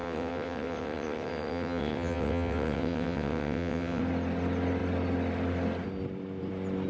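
Boat motor running steadily under way, a low hum with steady pitched tones over the sound of the moving boat; the motor's pitch changes about five and a half seconds in.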